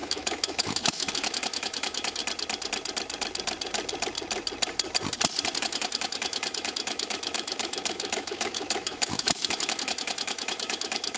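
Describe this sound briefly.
Stuart Little Major hit-and-miss engine running: a fast, light mechanical clatter throughout.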